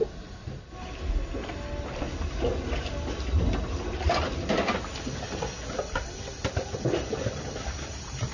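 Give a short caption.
Food-preparation sounds of soybean sprouts being handled in water.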